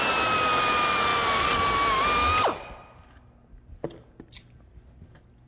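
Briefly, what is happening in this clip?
Pneumatic air drill with a number 40 bit drilling a pilot hole through aluminium sheet: a steady whine over a hiss, sagging slightly in pitch as the bit cuts.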